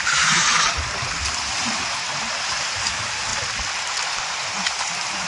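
Small wind-driven waves lapping and splashing against the rocky shore of a reservoir, with wind buffeting the microphone as a low rumble. There is a brief louder hiss about half a second in.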